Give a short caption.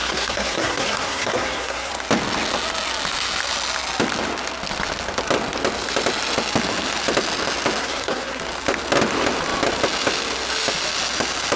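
Fireworks display.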